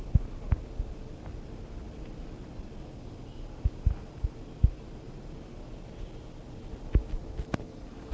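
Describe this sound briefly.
A steady low hum with an even tone, broken by irregular soft low thumps.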